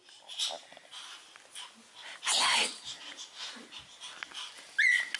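A baby's excited breathy shriek, loudest about two seconds in, then a short high-pitched squeal about four and a half seconds in, with a few faint small knocks between.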